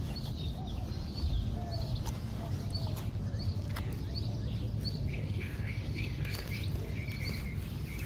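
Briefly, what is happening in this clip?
Small birds chirping at intervals while a hand digger scrapes and cuts into grassy soil, with a few faint knocks, over a low steady rumble.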